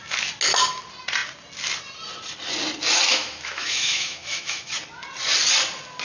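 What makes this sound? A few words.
scraper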